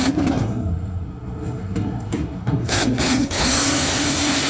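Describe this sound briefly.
Cordless drill-driver backing out the screws of a gas boiler's front casing.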